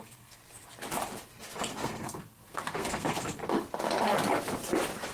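Nylon shoulder bag being handled and rummaged: faint at first, then fabric rustling and scraping from about two and a half seconds in, with a couple of sharp clicks or knocks.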